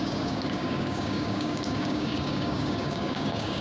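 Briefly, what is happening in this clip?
Gram-flour-battered ivy gourd strips sizzling and crackling as they deep-fry in hot oil in a pan.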